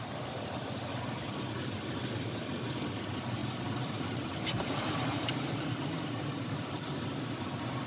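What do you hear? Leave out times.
GM Vortec engine of a pickup truck idling steadily.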